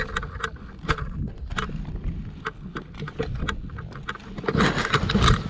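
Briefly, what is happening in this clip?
Wind rushing over an action camera's microphone during a tandem paraglider's flight, with frequent knocks and rattles from the camera pole and harness.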